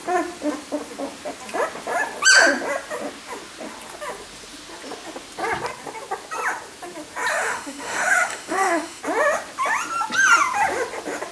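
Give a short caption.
Fifteen-day-old puppies whimpering and squeaking in a string of short cries.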